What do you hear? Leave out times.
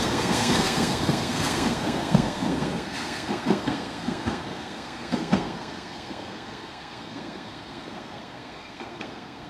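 London Underground S7/S8 Stock train pulling away from the platform. Its traction motors give a whine that rises in pitch as it accelerates, under the rumble and clatter of wheels over rail joints.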